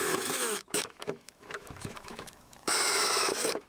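Cordless drill boring holes through the side of a thin black plastic plant pot: two short runs of the drill, one at the start and one about three seconds in, with light knocks of the pot being handled between them.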